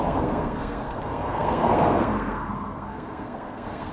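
A van passing in the opposite lane: road noise that swells to its loudest about two seconds in and then fades away.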